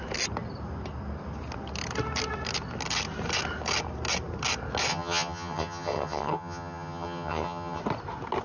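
Hand ratchet with a hex bit clicking in quick runs, about three or four clicks a second, as bolts on a motorcycle's plastic lower front cowl are turned out. A single sharp knock comes about six seconds in, and near the end the loosened plastic cowl rubs as it is pulled free.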